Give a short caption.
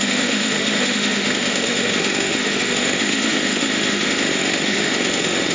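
Husqvarna 372 XPW two-stroke chainsaw running steadily at idle.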